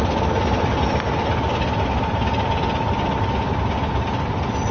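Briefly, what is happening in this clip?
Class 26 diesel-electric locomotive with its Sulzer six-cylinder engine running, approaching and passing close by at low speed hauling coaches.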